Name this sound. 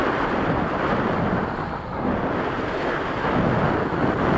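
model airplane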